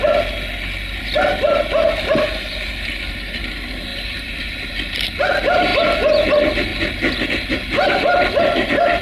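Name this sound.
steam locomotive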